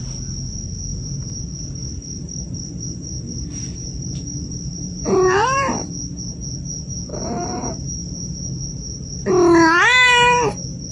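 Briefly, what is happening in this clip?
A white cat meowing in its sleep.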